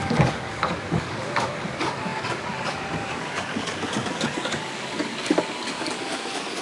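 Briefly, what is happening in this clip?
Knife chopping onions and tomatoes on a cutting board: irregular sharp taps over a steady hiss.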